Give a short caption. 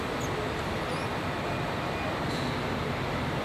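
Steady background din of a truck assembly hall: an even machinery rumble with a low hum.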